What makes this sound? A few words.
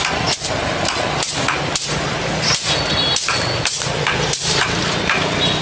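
cleaver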